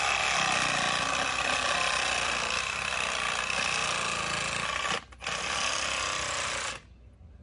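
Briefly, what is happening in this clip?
A power saw running at full speed through a cut in PVC sewer pipe.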